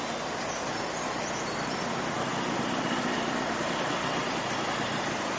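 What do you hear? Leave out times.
Whitewater river rapids rushing.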